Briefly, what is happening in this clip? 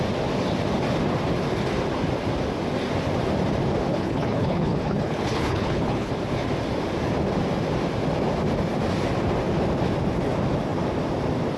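Car driving along, with a steady rush of road and wind noise.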